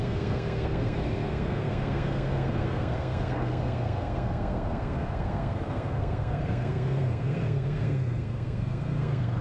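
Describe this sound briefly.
Yamaha MT-03 motorcycle riding along, its engine running under wind rush on the microphone.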